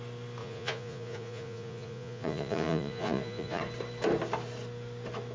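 Handling noise of a small submersible pump and its power cord being set in place in a hydroponic reservoir: a single click about half a second in, then a run of clicks and knocks for about two seconds from midway. A steady low hum sits underneath.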